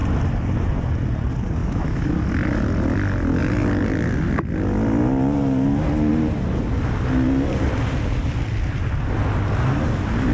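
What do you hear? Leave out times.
Motocross bike engine heard from the rider's helmet, its revs rising and falling over and over as the rider throttles on and off, with heavy wind rush on the microphone.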